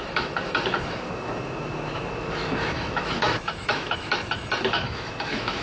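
Hand file worked across an axe head clamped in a filing jig: a quick run of short scraping strokes, a pause of about two seconds, then another run. This is the filing stage that brings the edge near enough to be polished.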